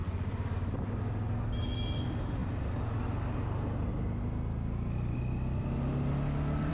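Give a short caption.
Bajaj Dominar motorcycle's single-cylinder engine running while riding, with wind and road noise.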